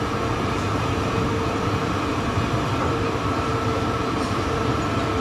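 Tower crane drive machinery running under operation, heard from inside the operator's cab: a steady mechanical rumble with a held electric whine.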